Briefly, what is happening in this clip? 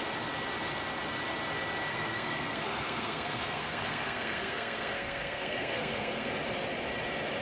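Steady, loud rushing machine noise with a thin, high whine held through it.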